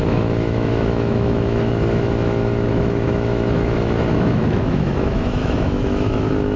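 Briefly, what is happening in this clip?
Motorcycle engine running under way from the rider's seat.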